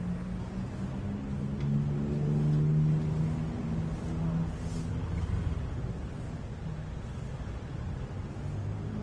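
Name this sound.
road traffic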